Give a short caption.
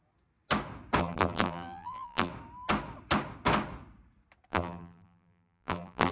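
Pistol shots at an indoor shooting range: about a dozen sharp cracks, each trailing off in the range's reverberation.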